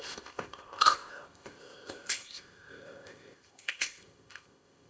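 Dungeness crab shell cracking and snapping apart, a run of sharp cracks and clicks with the loudest about a second in and two more near two and four seconds.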